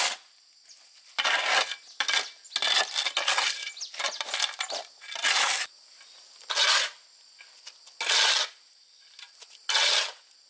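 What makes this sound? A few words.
scraping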